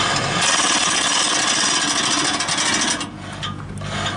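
Lewis winch drum spinning as its steel cable is pulled out by hand against light handbrake tension: a steady harsh mechanical whir that stops abruptly about three seconds in, followed by a few light clicks.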